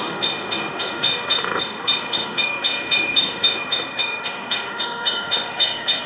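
Railroad grade-crossing bell ringing rapidly, about four strikes a second, as the crossing gates come down; it stops at the end.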